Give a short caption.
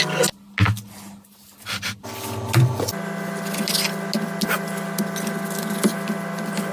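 Knife cutting vegetables on a wooden cutting board.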